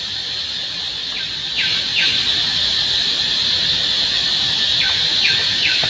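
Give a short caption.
Steady high drone of insects, with a few runs of short, quick falling chirps.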